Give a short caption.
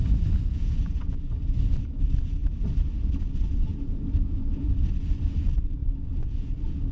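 Storm-force wind of about 45 to 55 knots buffeting the camera's microphone: a loud, steady low rumble with a few faint ticks.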